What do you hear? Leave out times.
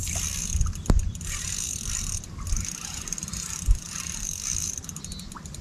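Fishing reel being cranked while a hooked fish is played in on a bent rod: a faint mechanical whirring, with a couple of sharp clicks.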